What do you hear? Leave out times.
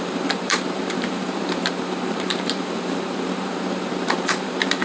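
Keys of a desktop calculator being pressed in irregular runs of light clicks, as a column of bill amounts is added up.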